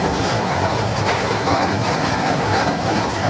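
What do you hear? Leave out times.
Machinery of a chicken-feet processing line running: stainless-steel drum machines and a wet plastic conveyor belt make a steady mechanical din.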